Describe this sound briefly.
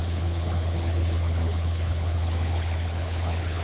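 Rushing, churning water of a solar electric yacht's stern wake at cruising speed, over a steady low hum.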